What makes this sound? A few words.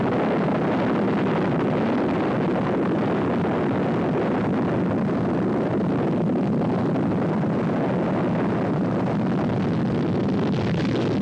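jet engine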